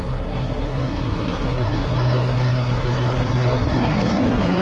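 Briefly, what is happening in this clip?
Cummins diesel engine in a 2003 Sterling dump truck idling.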